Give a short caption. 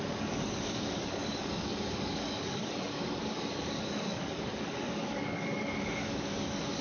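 Gantry CNC drilling machine running: a steady mechanical whir from its spindles and drives with a harsh high hiss, growing briefly harsher now and then.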